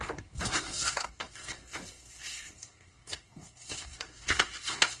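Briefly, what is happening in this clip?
Hands handling photocards and a paper-wrapped package: soft paper rustling and light taps in short patches with quiet gaps between.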